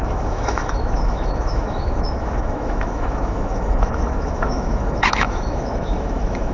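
Outdoor ambience: a steady background hiss with scattered short, high bird chirps, and two brief scuffs, about half a second in and about five seconds in.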